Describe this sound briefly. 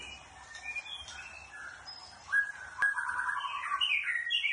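Small caged songbird singing in repeated bursts of rapid chirps and trills.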